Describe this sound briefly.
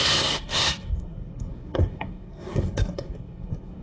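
Hand ratchet clicking as the bolts holding the carburetor to the intake manifold are loosened.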